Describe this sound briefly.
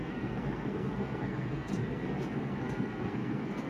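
Lentil-and-egg fritters deep-frying in hot oil in a non-stick pan: a steady sizzle over a low, constant rumble.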